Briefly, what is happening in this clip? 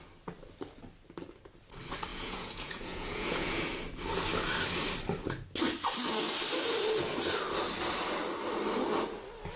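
Bubble gum being chewed by two people, with wet mouth sounds and heavy breathing as they work the gum and blow bubbles, broken by a few sudden clicks.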